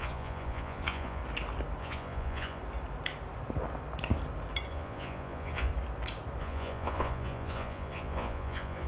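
Eating crispy fried chicken: scattered sharp clicks and crunches of biting and chewing the breaded chicken, over a steady low hum.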